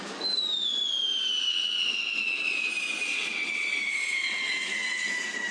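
Spark-spraying firework fountain on a fire-beast figure hissing steadily. About half a second in, a shrill whistle starts and slowly falls in pitch.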